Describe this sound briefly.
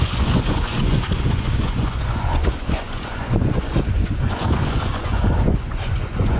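Wind buffeting the microphone of a handlebar-mounted action camera on a hardtail mountain bike riding downhill, with tyres crunching over dirt and dry leaves and the bike rattling and knocking over bumps.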